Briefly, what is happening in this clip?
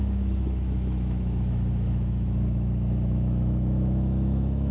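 MGA sports car's four-cylinder engine running as the car climbs a mountain road, heard from the cockpit.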